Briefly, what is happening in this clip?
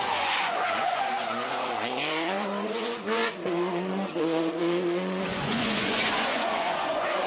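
Subaru Impreza WRC rally car's turbocharged flat-four engine pulling hard through the gears on a tarmac stage.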